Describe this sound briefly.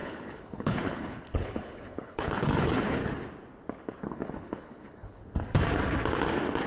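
Aerial fireworks shells bursting in quick succession: a string of sharp bangs, some in rapid clusters of crackles, each one trailing off into a rumble.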